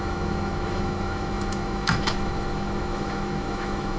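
A few faint computer keyboard and mouse clicks, the clearest a pair about two seconds in, as the space bar is pressed to start playback, over a faint steady hum.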